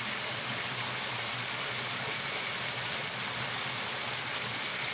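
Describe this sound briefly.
Eel fillets sizzling on a wire grill over a charcoal fire: a steady hiss. A high trilling call comes and goes behind it.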